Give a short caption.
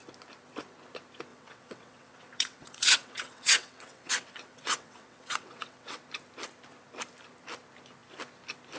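Close-miked eating: a person chewing and crunching through spicy seafood papaya salad with crisp raw vegetables, in irregular crisp crunches and wet mouth clicks.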